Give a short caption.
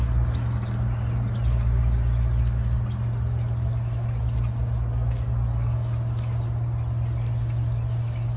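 A steady low hum.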